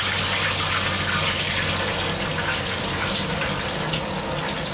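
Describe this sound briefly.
Slices of striped bass frying on a hot round steel griddle in a steady sizzle, with a few short clicks of metal tongs against the griddle.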